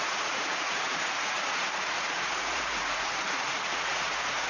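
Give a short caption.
Water pouring and splashing into crowded koi holding tanks, a loud, steady rushing hiss.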